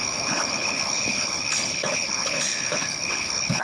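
A steady, high, continuous chorus of insects, likely crickets, trilling without a break. A few faint taps and rustles come as a folded woven cloth is handled and set down.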